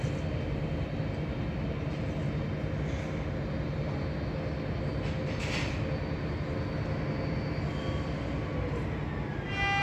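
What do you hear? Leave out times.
Steady low mechanical rumble.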